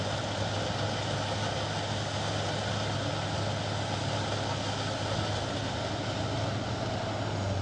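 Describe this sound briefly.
Giant V452T HD compact wheel loader's diesel engine running steadily under load, driving a hydraulic Tokvam front-mounted snow blower that is cutting into a snow pile and throwing snow.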